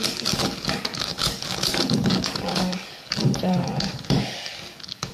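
Megaminx puzzle being turned quickly by hand: rapid, irregular plastic clicks and clacks as its faces snap round during a speed solve.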